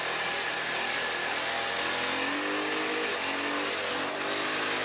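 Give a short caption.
Polaris side-by-side engine running while driving, with steady drive noise.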